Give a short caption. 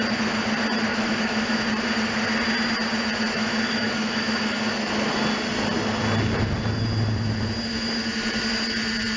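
Tricopter's electric motors and propellers whirring in flight, a steady hum over a rush of air noise, heard from the craft's onboard camera.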